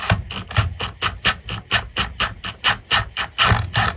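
Ratchet wrench clicking faintly and steadily, about six clicks a second, as it backs out the screw of a valve spring compressor. This slowly releases the valve spring so the retainer seats on the freshly set keepers.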